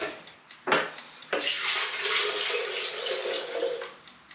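Thin mole sauce poured from a stainless saucepan into a Vitamix blender jar: a steady liquid pour for about two and a half seconds that then stops. It comes after a sharp knock about a second in.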